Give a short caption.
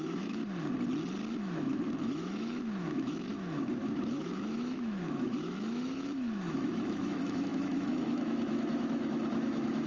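Scale-model flathead V8 engine running at a steady idle.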